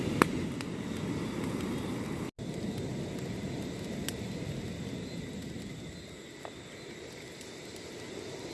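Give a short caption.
Campfire of dry palm fronds and branches burning.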